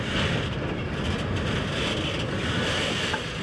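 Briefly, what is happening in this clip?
A slow freight train of open-top bogie wagons rolling past, its wheels rumbling and clattering over the rail joints.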